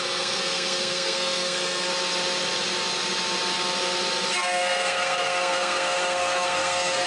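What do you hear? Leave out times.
CNC 3018 Pro Max router milling acrylic plastic with a 2.5 mm two-flute end mill: the spindle's steady whine over the cutting noise.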